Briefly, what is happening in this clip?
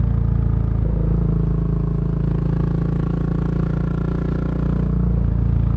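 Yamaha SR400's air-cooled single-cylinder four-stroke engine running through a Goods tapered cone slip-on muffler while riding, a steady exhaust note that steps in pitch a few times.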